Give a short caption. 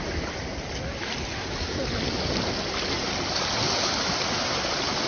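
Small waves washing up onto the sand at the water's edge.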